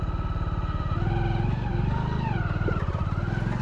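Motorcycle engine running steadily under way, with a faint wavering higher tone over its even pulse.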